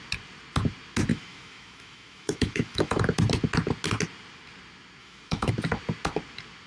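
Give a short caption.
Typing on a computer keyboard: a few separate keystrokes.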